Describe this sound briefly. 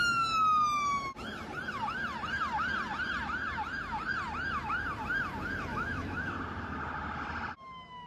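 Irish fire engine sirens in a run of cut-together clips.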